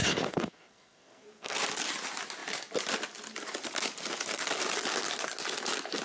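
Crinkling and crackling as potato chips and their packaging are handled, in a dense run of small crackles. The sound cuts out completely for about a second shortly after the start.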